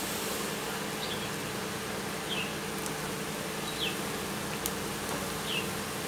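A faint steady buzzing hum, with short high falling chirps about every second and a half.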